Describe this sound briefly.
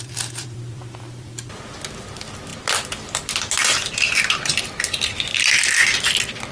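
Eggs cracked against a glass mixing bowl.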